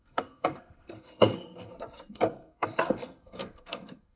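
A metal pry bar clicking, knocking and scraping against a Jeep's track bar end and axle bracket as it is levered to check the track bar bushing for play. The knocks are irregular, about a dozen of them, with the loudest a little under one and a half seconds in.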